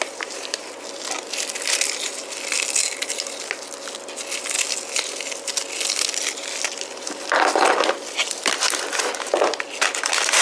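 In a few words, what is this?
candy wrapper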